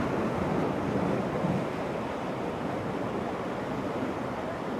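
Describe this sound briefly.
Ocean surf washing and breaking steadily, with some wind on the microphone.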